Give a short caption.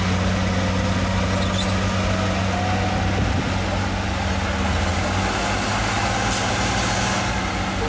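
Heavy earthmoving machine's diesel engine running steadily at an even pitch, with a few faint clicks.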